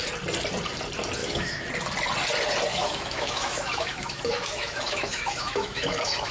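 Kitchen tap running into a basin of water while blanched mulberry shoots are swished and rinsed by hand in a plastic colander, with splashing and dripping as the colander is lifted out to drain.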